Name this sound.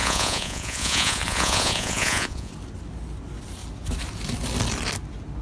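paper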